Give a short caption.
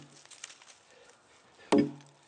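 Double-bit axe chopping into a fat-lighter pine knot in a log, swung with its grub bit.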